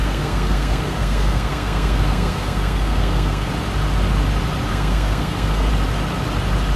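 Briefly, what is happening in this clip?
Late 30-series Toyota Celsior's 4.3-litre V8 idling steadily, its sound sitting low.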